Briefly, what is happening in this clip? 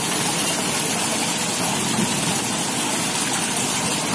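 Steady rush of water from wall-spout fountains pouring into a swimming pool.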